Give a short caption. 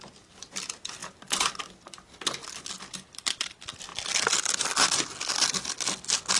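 Sandpaper rustling and crackling as it is handled and wrapped around a homemade cylinder-honing head.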